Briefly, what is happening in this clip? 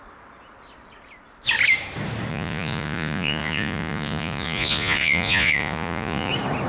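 Street ambience of birds chirping, many short high chirps over a low steady hum of traffic.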